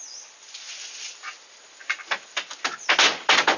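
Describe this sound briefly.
Irregular knocks, clatters and rustling.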